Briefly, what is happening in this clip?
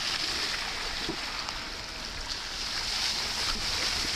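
Floodwater rushing and splashing into a street storm drain that has just been cleared of a leaf blockage, a steady watery noise that swells and eases several times.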